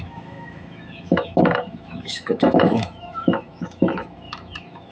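Sharp clicks and knocks of the plastic disc clamp and disc being handled in the open tray of a karaoke DVD player. There are about eight separate taps, bunched between about one and four seconds in.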